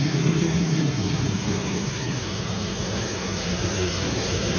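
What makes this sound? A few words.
vehicle engine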